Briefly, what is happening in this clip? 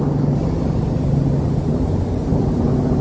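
A steady low engine drone, growing slowly louder, with no speech over it.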